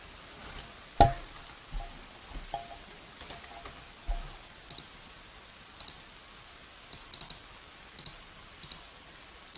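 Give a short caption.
Computer mouse clicking.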